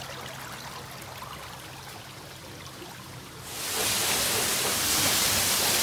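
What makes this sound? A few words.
water wheel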